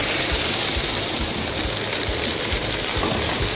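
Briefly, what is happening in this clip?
Diced sausage sizzling in a hot frying pan, stirred with a wooden spatula.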